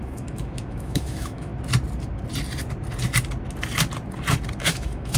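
Aluminium foil tape being peeled off the back of a 3D printer heated bed plate: irregular crinkling and crackling.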